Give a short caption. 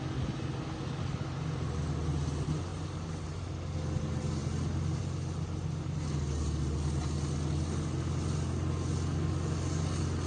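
LGMG MT88 mining dump truck reversing into loading position.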